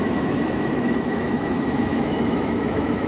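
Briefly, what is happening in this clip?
An E2 series Shinkansen train pulling out and accelerating, its traction motors giving a whine of several tones that rise steadily in pitch as it gathers speed.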